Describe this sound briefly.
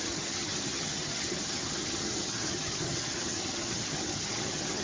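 CNC vertical machining centre (VMC) cutting metal under flood coolant.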